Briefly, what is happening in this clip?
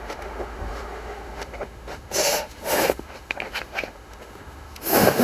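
A person slurping noodle soup in short bursts.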